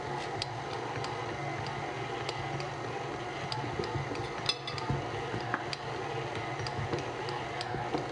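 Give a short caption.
Electric stand mixer running steadily, its dough hook kneading dough in a glass bowl, with light clicks and knocks throughout.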